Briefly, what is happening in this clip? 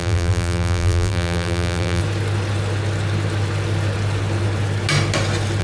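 A pot of chicken, peppers and tomato sauce sizzling and simmering on an induction hob over a steady low hum, with a spoon stirring.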